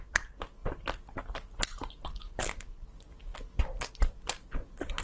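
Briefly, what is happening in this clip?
Biting and chewing a frozen blue ice bar on a stick: loud, irregular crunches of the frozen bar breaking between the teeth, many in quick succession.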